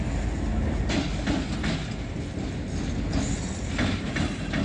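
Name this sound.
diesel locomotive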